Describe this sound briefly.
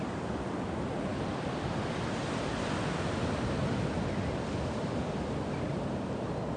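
Small ocean waves breaking and washing in on the shore.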